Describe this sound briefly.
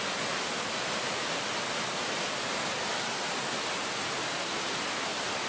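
Small waterfall cascading down a rock face and splashing over boulders: a steady, even rush of falling water.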